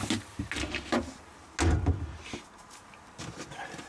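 Light clicks and knocks of a kitchen cupboard being handled in a camper van, with one loud bang a little under two seconds in as the cupboard door is shut.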